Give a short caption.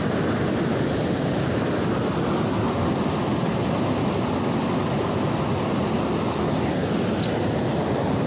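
Steady rush of river water flowing over a riffle, an even noise with no break.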